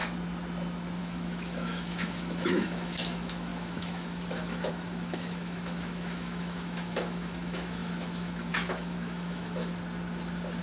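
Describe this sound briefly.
A steady low hum under scattered light knocks and rustles of objects handled on a table.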